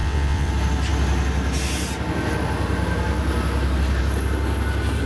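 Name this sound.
train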